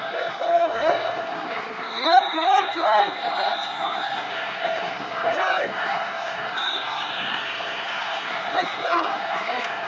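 Busy wrestling-hall hubbub: many overlapping voices shouting from around the mats, with a few sharp knocks about two to three seconds in.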